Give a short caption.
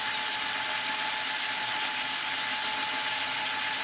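Small metal lathe turning a brass crown-wheel blank while a cutting tool cuts into its face.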